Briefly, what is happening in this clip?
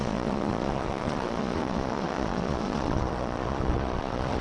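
Steady rush of whitewater rapids churning around a whitewater kayak, with the splash of paddle strokes in it. Wind buffets the camera microphone.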